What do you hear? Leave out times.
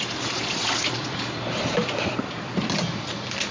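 Warm water poured into a mixing bowl and the bread-dough mix stirred, with scattered clinks and knocks.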